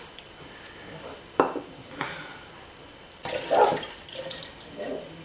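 Glassware clinking and knocking on a wooden tabletop as glass jars and a glass measuring cylinder are picked up and set down. There is a single sharp knock about a second in, and a busier clatter, the loudest part, a little past halfway.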